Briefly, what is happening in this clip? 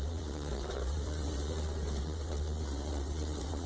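Off-road vehicle crawling over a rocky dirt trail, heard from on board: a steady low engine rumble with scattered knocks and rattles as the truck works over rocks.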